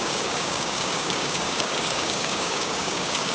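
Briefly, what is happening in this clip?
Steady rain falling: an even, unbroken hiss of many drops hitting surfaces, with fine scattered drop ticks through it.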